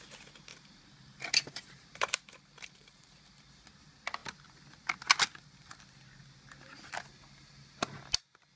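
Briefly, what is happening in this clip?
Scattered sharp clicks and knocks of hard objects being handled, a dozen or so at irregular intervals, several of them loud.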